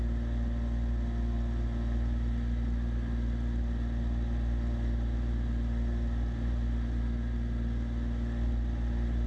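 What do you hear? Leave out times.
Cessna TU-206D's turbocharged six-cylinder engine and propeller running steadily in flight, heard from inside the cabin as an even, unbroken drone with a strong low hum.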